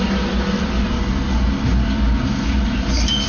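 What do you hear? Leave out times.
Steady low background rumble.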